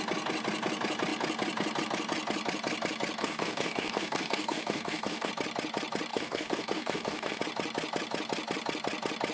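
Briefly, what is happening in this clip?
Lister-clone single-cylinder diesel engine, rated 16 hp and driving a 12 kW generator head, running steadily with an even, rapid beat of firing strokes.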